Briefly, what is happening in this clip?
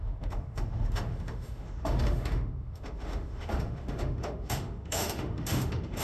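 Hand ratchet tool clicking in short strokes, fastening the leaf blower's mount to a wooden post.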